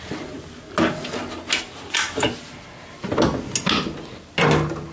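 A Vevor hat heat press and a hat being handled: about seven sharp clicks and clunks at irregular intervals as the hat is fitted on the curved platen and the heat plate is lowered over it.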